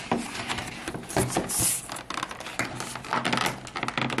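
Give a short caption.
A cardboard trading-card collection box and its clear plastic tray being handled and opened.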